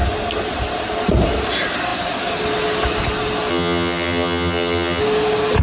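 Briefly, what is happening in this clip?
Sharp knocks and clunks from handling the Jeep Wrangler's rear cargo floor panel and gate area.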